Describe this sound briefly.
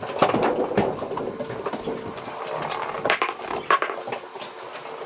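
Irregular knocks, clatter and scuffing as large tractor tyres are rolled and shifted across the trailer's floor.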